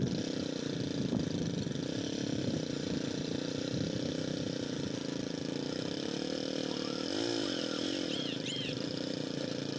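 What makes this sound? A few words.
motorcycle engine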